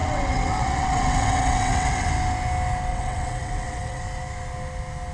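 Blade 450 X electric RC helicopter in flight: a steady whine from its brushless motor and rotor, fading gradually over the last few seconds as it moves away.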